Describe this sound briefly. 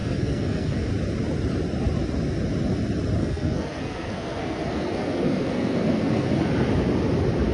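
Ocean surf breaking and washing up a sandy beach, a steady rushing sound, with wind buffeting the microphone.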